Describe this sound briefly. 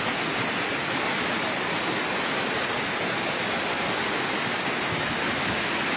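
Loud, steady rush of a flooding river's muddy torrent, an even wash of water noise that does not let up.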